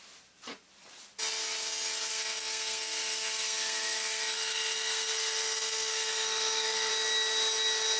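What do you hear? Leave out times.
Table saw running with a steady motor whine while sawing a solid beech block.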